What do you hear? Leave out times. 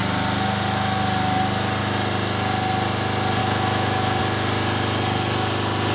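LEEGA portable generator's engine running steadily at constant speed, loaded by glowing heating coils.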